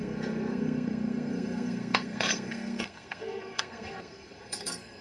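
A metal spoon clinks against a ceramic bowl a few times as grated cheese and pepper are added to raw eggs. For the first three seconds a steady low hum runs underneath, louder than the clinks, and it cuts off suddenly.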